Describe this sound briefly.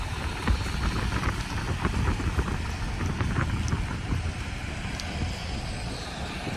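Steady rain with wind buffeting the microphone in a low rumble, and scattered drops ticking throughout.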